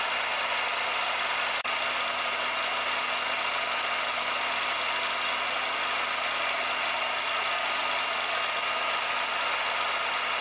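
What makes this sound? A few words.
machine noise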